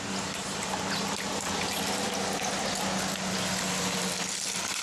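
Small plastic wheels of a child's three-wheeled kick scooter rolling along a concrete sidewalk: a steady drone with scattered small clicks, which breaks off near the end.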